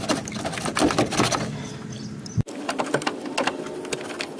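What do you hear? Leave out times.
Scattered metallic clicks, clinks and knocks of hand tools and hose clamps as a Duramax intercooler charge pipe is worked loose and pulled off.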